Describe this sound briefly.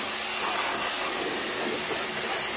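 Pressure washer running steadily: its motor hums under the hiss of the high-pressure water jet spraying over the engine and the metal of the engine bay.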